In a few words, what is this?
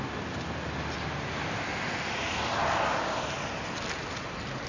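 traffic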